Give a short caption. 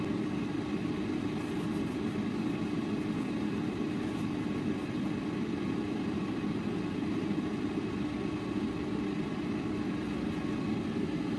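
Ninja air fryer roasting at 400°F, its fan running with a steady hum and whir.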